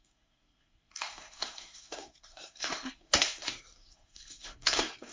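Plastic wrapping crinkling and tearing as it is pulled off board game pieces. It starts about half a second in as a run of irregular crackles, with a few sharper snaps.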